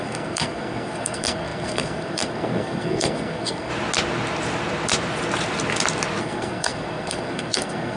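Rigid plastic trading-card toploaders clicking against each other as cards in a stack are moved one at a time. There are about nine short, sharp clicks, roughly one a second, the loudest near the end.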